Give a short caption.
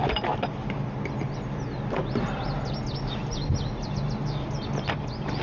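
Handling of a jackhammer and its hard plastic carry case after a bit change: a few scattered sharp clicks and knocks.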